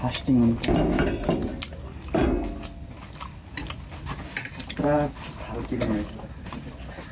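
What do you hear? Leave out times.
Fingers gathering rice against a plate, with many short clinks and taps of the plate. A few brief bits of voice come in between.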